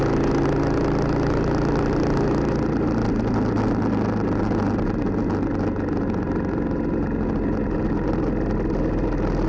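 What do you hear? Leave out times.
Motorcycle engine running steadily under way, with road and wind noise, heard from a camera mounted low by the front wheel.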